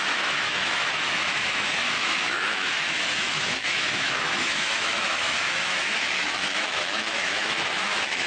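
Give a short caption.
Several motocross dirt bikes revving and running hard around an indoor arena track, a loud, steady din of overlapping engines with no let-up.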